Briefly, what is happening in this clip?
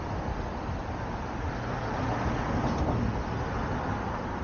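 Downtown street traffic heard from a moving bicycle, with wind rumbling on the microphone.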